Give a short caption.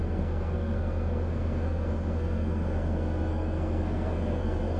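Kubota SVL75 compact track loader's diesel engine running steadily at working speed.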